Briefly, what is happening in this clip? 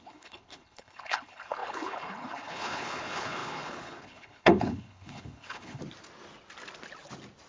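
Water splashing and sloshing around a kayak on a river, coming in several swells.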